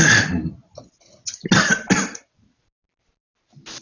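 A person coughing over a video-call connection: a loud cough at the start, then two shorter coughs about a second and a half and two seconds in.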